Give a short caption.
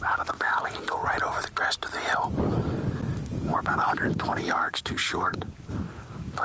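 A man whispering, in short phrases with brief pauses.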